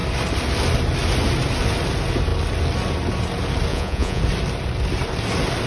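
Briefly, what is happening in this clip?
Heavy rain falling on a car's roof and windshield in a thunderstorm, heard from inside the car as a loud, steady rushing hiss.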